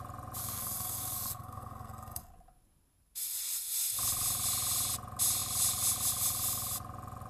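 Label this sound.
airbrush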